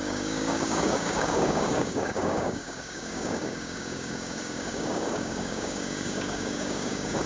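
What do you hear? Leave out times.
BMW F800GS motorcycle's parallel-twin engine pulling up a rough dirt track, its revs rising and falling as the rider works the throttle.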